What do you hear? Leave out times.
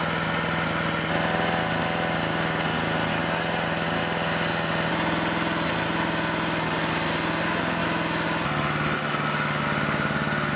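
Yamaha ET900 portable generator being pull-started: a couple of sharp yanks on the recoil starter.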